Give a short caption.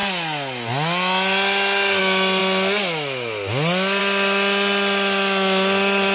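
Stihl MS 382 two-stroke chainsaw ripping lengthwise through a thick wooden plank at full throttle.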